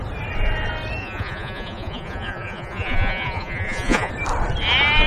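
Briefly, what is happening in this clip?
Birds calling: several short harsh calls.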